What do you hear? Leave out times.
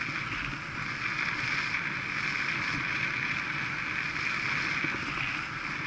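Road bicycle ridden hard at about 25 mph: steady wind rush and tyre noise on tarmac.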